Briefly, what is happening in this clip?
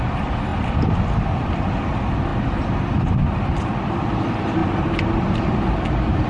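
Steady low rumble of a vehicle heard inside a car cabin.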